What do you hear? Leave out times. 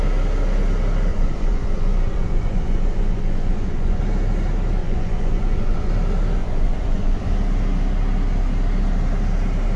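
MAN TGS 26.440 truck's six-cylinder diesel engine idling steadily, heard from inside the cab as an even, deep rumble.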